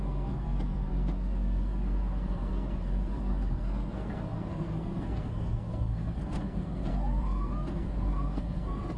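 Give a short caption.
Tractor engines and farm machinery running steadily, first heard from inside a tractor cab. The sound changes abruptly several times.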